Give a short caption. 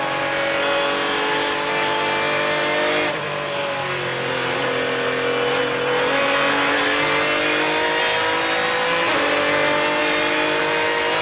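Ferrari 550 Maranello GT1 race car's V12 engine at full throttle, heard from inside the cockpit. It climbs in pitch and drops sharply several times as the car shifts gear.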